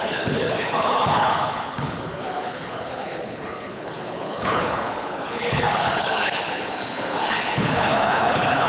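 A basketball bounced several times on an indoor gym court, over continuous talking voices that echo in the hall.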